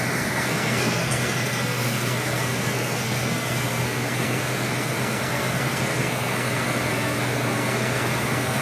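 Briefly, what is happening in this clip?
A road vehicle on the move: a steady engine hum under even road and tyre noise.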